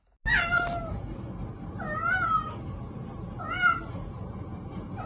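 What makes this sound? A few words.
cat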